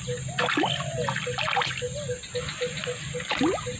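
Fishing bait being jerked across the surface of muddy swamp water: small splashes and dripping, with a few sharp splashes about one, two and three and a half seconds in.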